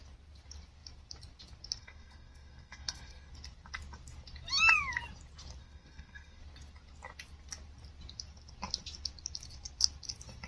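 Siamese mother cat licking and mouthing a newborn kitten, a run of soft wet clicks and smacks that grow busier near the end. One short high mew, rising then falling, comes about halfway through.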